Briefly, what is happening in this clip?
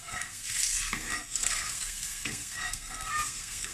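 Paratha frying in oil on a cast-iron griddle (tawa), sizzling steadily.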